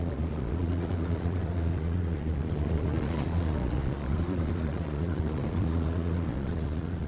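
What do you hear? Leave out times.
Several dirt late model race cars' V8 engines running hard on a dirt oval, a dense, continuous engine din.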